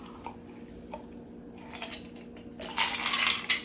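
Glass tumblers with ice cubes being drunk from: a few faint clicks, then about three seconds in a short rattle and clink of ice against glass as the glasses are lowered.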